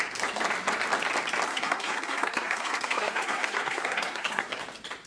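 Audience applauding: many hands clapping at once, starting just after a speaker's closing "thanks" and fading out about five seconds in.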